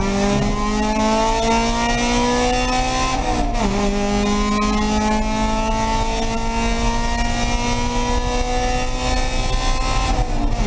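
Race car engine heard from inside the caged cockpit under full throttle, its revs climbing steadily. It shifts up with a sudden drop in pitch about three and a half seconds in, climbs again more slowly, and shifts up once more near the end, over constant wind and road noise.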